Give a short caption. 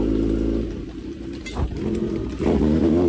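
Kawasaki Z900's inline-four engine under way, its pitch rising and falling several times as it accelerates and shifts, with wind rushing over the microphone.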